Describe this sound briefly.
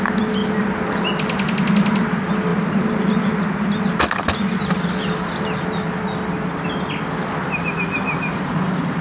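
Outdoor lakeside ambience.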